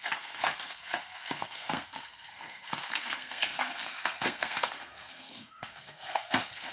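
Plastic bubble wrap being handled and pulled apart by hand: an irregular run of crinkling and crackling.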